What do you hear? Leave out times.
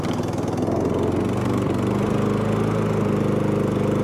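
An MTD push lawnmower's small petrol engine being pull-started.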